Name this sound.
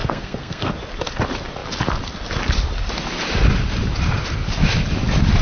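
footsteps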